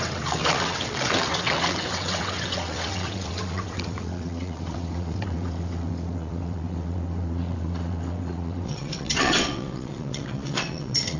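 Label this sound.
water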